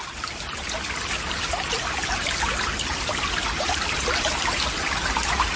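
Running water, a steady trickling and splashing that fades in over about the first second.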